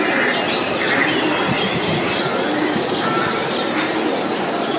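Several small birds chirping and twittering, many short high chirps overlapping, over steady outdoor background noise.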